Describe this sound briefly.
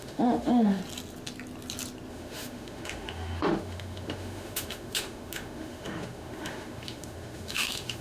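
Close-up crunching and chewing of cheese-sauce-covered tortilla chips (nachos): bites that crack, with smaller crunches and wet chewing between them, and a few brief hums of voice.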